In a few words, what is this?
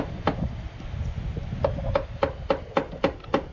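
hammer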